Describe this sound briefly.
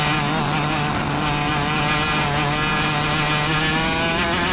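100cc two-stroke kart engine at full throttle, recorded onboard.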